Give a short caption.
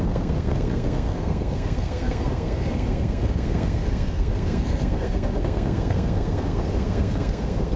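Freight train covered hopper cars rolling past close by: a loud, steady rumble of steel wheels on rail with a few sharp clicks.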